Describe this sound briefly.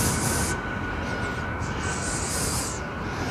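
Outdoor background noise in a garden: a steady hiss over a fluttering low rumble.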